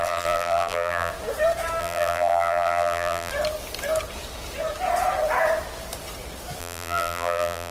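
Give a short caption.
A pack of beagles baying, several voices overlapping in repeated drawn-out cries, the sound of hounds running a rabbit's trail.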